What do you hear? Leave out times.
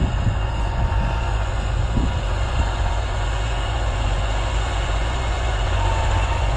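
Massey Ferguson 260 tractor's diesel engine running steadily under load while pulling a five-tine chisel plough through hard ground.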